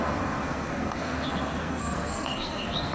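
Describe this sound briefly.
Outdoor ambience: a songbird sings three short runs of high chirps over a steady background hiss and low hum.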